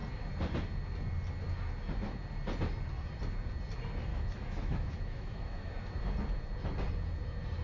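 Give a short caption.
Hankai Tramway streetcar running along its track, heard from inside the car.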